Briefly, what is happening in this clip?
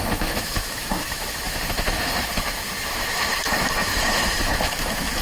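Small waves lapping and splashing against shoreline rocks, with a low rumble of wind on the microphone.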